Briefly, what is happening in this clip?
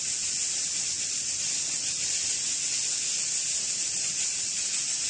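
A steady high-pitched hiss that does not change.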